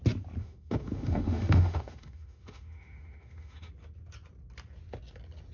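Hands rummaging among plastic cosmetic bottles and tubes in a cardboard shipping box. A sharp knock comes near the start, then a louder rustling, scraping burst from about one to two seconds in, then scattered light clicks.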